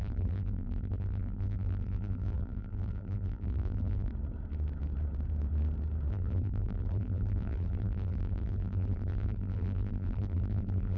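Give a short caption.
Wind and road rumble on the microphone of a bicycle-mounted camera while riding, a loud, steady deep rumble with a noisy hiss above it.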